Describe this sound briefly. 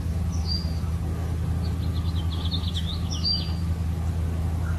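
Songbirds chirping and trilling in short high calls, scattered through.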